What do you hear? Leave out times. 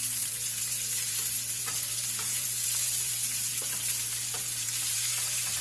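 Sliced onion and green bell pepper sizzling steadily as they fry in a nonstick frying pan, stirred with a wooden spatula.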